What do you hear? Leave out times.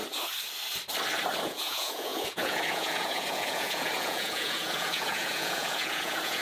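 Air plasma torch on a CNC plasma table cutting quarter-inch mild steel over a water table.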